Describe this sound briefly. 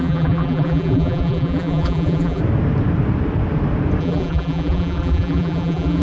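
Steady low outdoor rumble.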